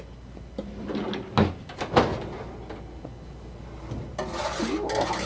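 A few sharp knocks and clunks, then a short scraping rustle about four and a half seconds in: kitchen fittings being handled and opened.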